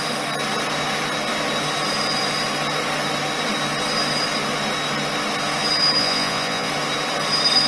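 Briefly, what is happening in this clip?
Colchester lathe running steadily while turning a thin stainless steel sheet held by a pressure turning tool.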